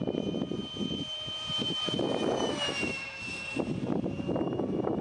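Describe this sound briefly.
Detrum 70mm electric ducted fan of a foam RC jet whining in flight overhead.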